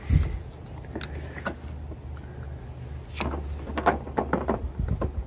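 Light clicks and rustles of test-light and jumper leads being handled and clipped at an underhood fuse box, over a low steady hum.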